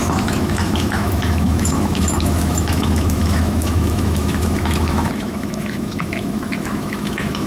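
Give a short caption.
Maltese dogs eating dry kibble from clear bowls.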